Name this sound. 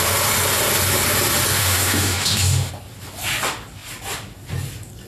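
noise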